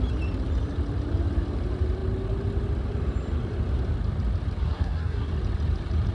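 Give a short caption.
McCormick International B275's four-cylinder diesel engine running steadily under load as the tractor pulls a plough through stubble, a heavy low throb that grows slightly louder as it draws closer.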